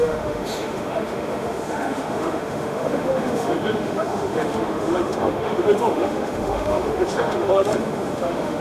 G20 meltdown protest police barricade